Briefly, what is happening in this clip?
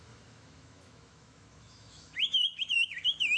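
Caged green leafbird (cucak ijo) singing loud phrases of rapid, falling whistled notes.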